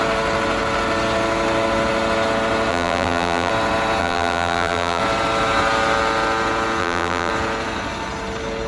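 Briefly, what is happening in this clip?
UZ50 Triumph edge bevelling machine milling a bevel along the edge of a steel plate, a loud steady machine noise with several steady tones.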